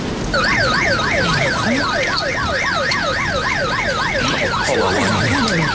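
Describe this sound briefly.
Emergency vehicle siren in a fast yelp.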